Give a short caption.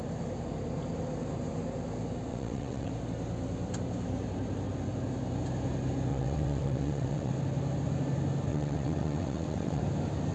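Scania R500 truck's diesel engine and tyre noise heard inside the cab.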